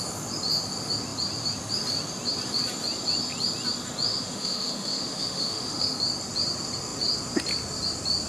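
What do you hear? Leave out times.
Rainforest insect chorus: one insect chirps over and over at a single high pitch in a steady, even rhythm, while fainter, higher buzzing from other insects comes and goes.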